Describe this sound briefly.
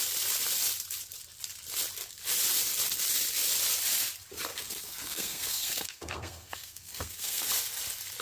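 Plastic grocery bags crinkling and rustling as food is lifted out of a shopping bag, in stretches with short pauses.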